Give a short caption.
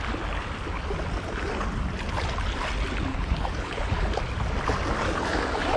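Steady wind buffeting the microphone as a low rumble, over a constant rush of choppy sea water.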